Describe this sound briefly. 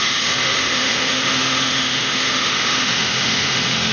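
Cordless impact wrench running a gear puller's forcing screw to pull a gear off a conveyor shaft: five short bursts.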